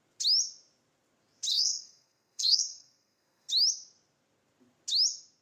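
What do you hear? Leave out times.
Caged male sunbird singing.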